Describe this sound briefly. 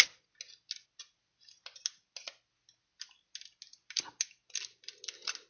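Small irregular clicks and snaps of a Metal Composite Zeta Plus action figure's plastic and metal parts being moved and clicked into place during its transformation into Wave Rider mode, including its ratcheting joints.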